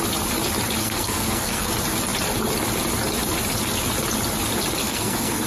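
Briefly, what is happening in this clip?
Cornstarch-coated chicken pieces shallow-frying in a pan of hot oil: a steady soft sizzle and bubbling with faint scattered crackles.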